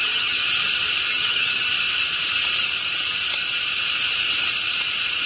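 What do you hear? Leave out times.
A steady, high-pitched insect chorus drones on without a break.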